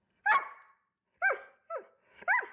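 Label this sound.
dog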